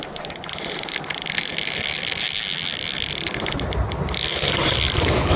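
Fishing reel clicking rapidly in runs, with a pause in the middle, while a hooked barbel is played in.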